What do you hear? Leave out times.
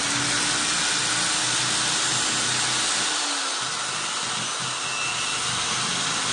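Electric drill running steadily, its spinning twist bit held sideways against a fish and scraping off the scales, a continuous whir with scraping and a slight wavering in pitch. The fish is still partly frozen on this side.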